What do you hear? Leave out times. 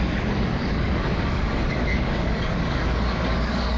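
Heavy road traffic passing close by: diesel container trucks, cars and motorcycles, a steady rumble of engines and tyres on asphalt.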